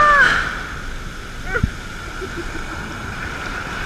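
Ocean surf washing in the shallows around the camera. A short high shout sounds in the first half-second, then the wash goes quieter.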